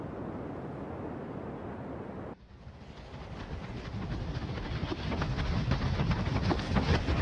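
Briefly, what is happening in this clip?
Wind buffeting the microphone over the rush of breaking surf.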